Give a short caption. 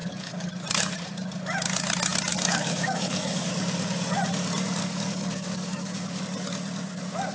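Engine of a homemade farm-engine dragster running steadily.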